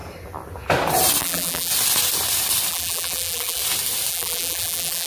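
Chopped onions dropped into hot oil on a tawa (flat iron griddle), starting to sizzle suddenly about a second in and then frying with a steady hiss and small crackles.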